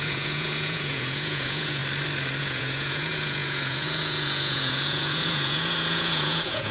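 Limited Pro Stock pulling tractor's turbocharged diesel engine running hard under load as it drags the pulling sled, one loud, steady engine note. The note suddenly drops lower about 6.5 seconds in.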